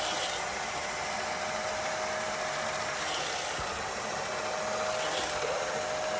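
Hot-water carpet extractor running with a steady motor whine, its handheld upholstery tool sucking spray and water out of a cloth car seat during wet extraction, with a few brief surges of hiss as the tool moves.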